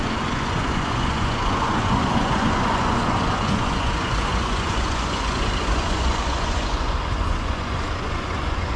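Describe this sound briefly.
Road vehicle noise.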